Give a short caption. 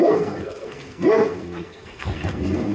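Dogs barking.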